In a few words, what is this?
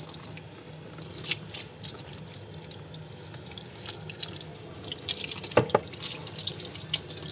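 water tap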